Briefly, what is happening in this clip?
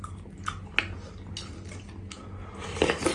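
Close-up eating sounds.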